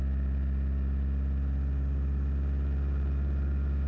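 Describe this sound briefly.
A radio-controlled model aircraft's propeller engine flies past.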